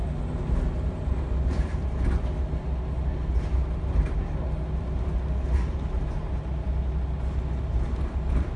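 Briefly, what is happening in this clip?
Interior of a Scania L94UB single-deck bus on the move: the diesel engine drones steadily.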